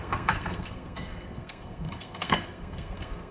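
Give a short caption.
Chopsticks and a metal spoon clinking and scraping against a ceramic bowl of noodle soup in scattered clicks.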